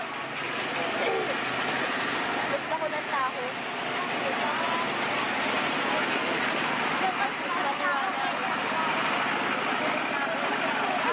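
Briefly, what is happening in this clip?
Procession crowd: many voices talking at once in a steady, dense murmur, over a constant droning hum.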